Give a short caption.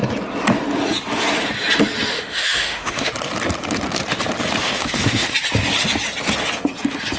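Thin plastic packaging bags crinkling and rustling as plastic-wrapped toys are handled and pulled out of a box.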